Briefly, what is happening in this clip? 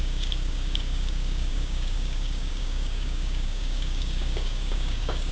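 Steady low electrical hum and hiss from the recording, with scattered light ticks and pattering from snow-laden branches in a snow storm.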